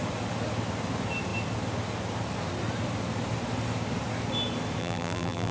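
Palar River floodwater rushing and churning down a street in a steady, unbroken noise.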